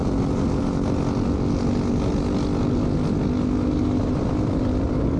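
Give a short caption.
A racing kart's single-cylinder engine, heard onboard, running hard at steady high revs.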